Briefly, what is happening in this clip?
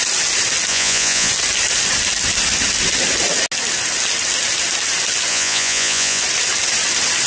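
Steady rain pouring onto a grass field, an even hiss of many drops.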